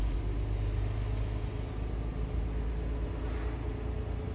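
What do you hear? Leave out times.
Semi truck driving, heard inside the cab: a steady low rumble of engine and road noise.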